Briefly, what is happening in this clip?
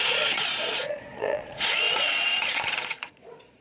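Bosch GSB 120-LI 12 V cordless drill/driver driving a screw into wood at torque setting 10, in three bursts of the motor. The last burst has a rapid, even clicking as the torque clutch slips, leaving the screw not quite flush.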